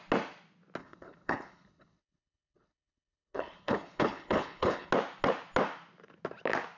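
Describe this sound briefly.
A mallet striking a small hole punch to drive it through the bag's layers of vinyl, foam and canvas.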